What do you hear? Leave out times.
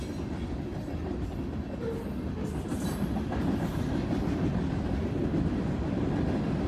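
Freight train cars rolling past at close range: a steady, loud rumble of steel wheels on rail, with scattered sharp clicks as the wheels cross the rail joints.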